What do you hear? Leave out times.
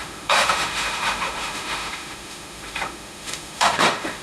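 Sharp clicks and clinks of a jar being handled as a hand rummages through the folded paper slips inside it.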